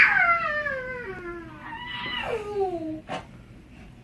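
A small child's high-pitched squeals: two long calls, each sliding down in pitch, the first loud at the start and a quieter one about two seconds in, then a short click near the end.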